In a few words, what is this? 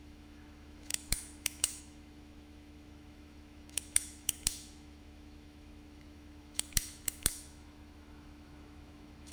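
click pen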